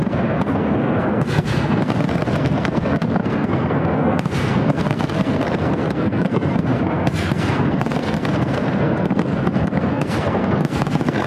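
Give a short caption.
Aerial fireworks display.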